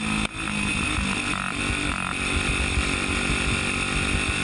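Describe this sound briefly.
Single-cylinder flathead racing-kart engine running hard at high revs, heard from onboard the kart.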